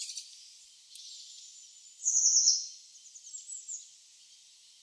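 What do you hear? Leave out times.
Wild songbirds singing.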